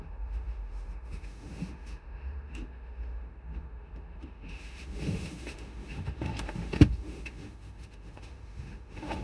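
Clicks and handling noise from a Saab 9-5's seatbelt latch plate being worked in and out of its buckle, with one sharp click about seven seconds in, over a low rumble. The belt is being jimmied to sit only partly latched.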